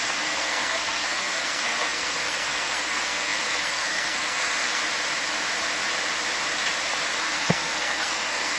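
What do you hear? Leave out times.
Steady hiss of an open audio line.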